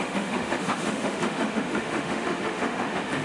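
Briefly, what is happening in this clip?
Steam locomotive 70000 Britannia, a two-cylinder BR Standard Class 7 Pacific, working hard at low speed up a gradient: loud, evenly spaced exhaust beats with a hiss of steam.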